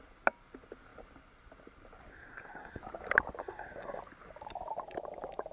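Water splashing and sloshing against an action camera in its waterproof housing as a swimmer moves through a pool, with sharp clicks at the start. Near the end, after the camera goes under, comes a dense run of quick underwater clicking and bubbling.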